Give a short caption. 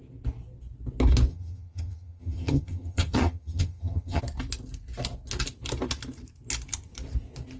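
Irregular light clicks and crinkles of plastic and metal as a 2032 coin-cell battery and a plastic key-fob case are handled.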